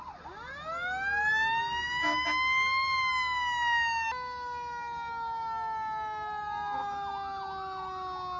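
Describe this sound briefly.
Fire truck sirens passing one after another.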